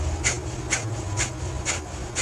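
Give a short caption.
Kapalbhati breathing.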